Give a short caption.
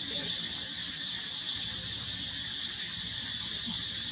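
Steady chorus of insects, a continuous high-pitched buzz that doesn't change.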